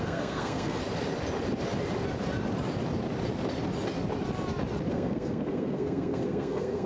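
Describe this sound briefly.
Moving passenger train running on the rails: a loud, steady rumble and clatter of wheels, heard from an open door as the train passes through tunnels.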